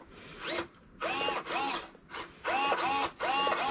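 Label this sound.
servo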